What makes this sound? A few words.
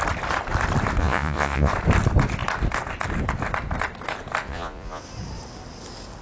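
applause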